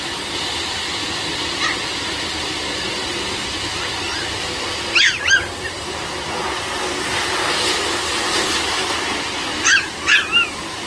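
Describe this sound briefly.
Toy Pomeranian puppies giving short, high-pitched yips now and then.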